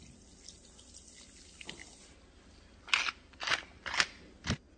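Beer trickling in a thin stream onto meat in a glass baking dish, faint. About three seconds in come four short, sharp crunching noises about half a second apart, the loudest sounds here.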